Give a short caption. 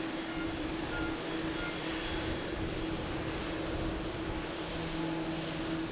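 Jet engines of a Boeing 787-9 (GEnx-1B) at takeoff thrust as it lifts off and climbs away: a broad, steady roar that eases slightly.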